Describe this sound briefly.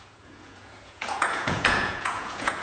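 Table tennis rally.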